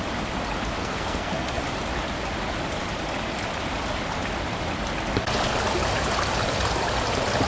Nova Gorica, Slovenija, Bazen - Voda Brez Plavalca
Nova Gorica, Slovenia